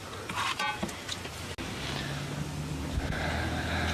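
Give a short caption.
Garlic cloves being grated on a metal box grater.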